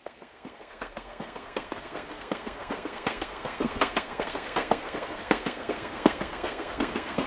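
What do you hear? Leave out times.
Suburban electric train running along the track, heard from aboard: a dense, irregular clatter of clicks and knocks from the wheels and carriage over a steady rumble.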